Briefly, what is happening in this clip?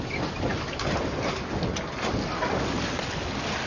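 Wind noise on the microphone over water sloshing and lapping, with scattered small knocks and clicks.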